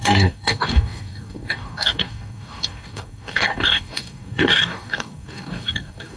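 Close-up eating noises: a loud slurp from a spoon about half a second in, then chewing and crunching with scattered sharp clicks, louder again around three and a half and four and a half seconds in.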